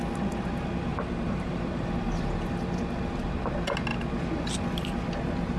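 Light clicks and taps of hands placing lemon slices in a ceramic baking dish, over a steady low hum; the sharpest click comes about four seconds in.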